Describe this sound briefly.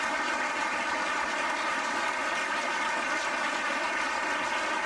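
Audience applauding steadily: many hands clapping in a continuous even wash of sound.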